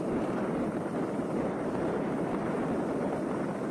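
Steady rushing noise of a mountain bike rolling over a rough gravel track: tyre rumble on loose stones mixed with wind on the camera microphone.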